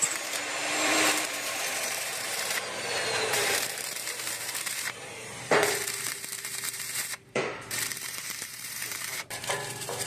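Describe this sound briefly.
Magnetic drill running and cutting a hole through a steel beam, a loud steady noise with a high whine.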